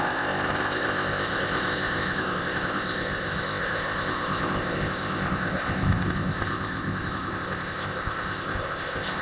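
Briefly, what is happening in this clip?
Go-kart engine running on a lap, heard from aboard the kart, its pitch rising and falling as the kart accelerates and slows through the corners.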